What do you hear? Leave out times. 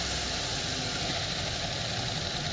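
2019 Ford F-250 XL's V8 engine, heard from the open engine bay, starting up and settling into a steady idle.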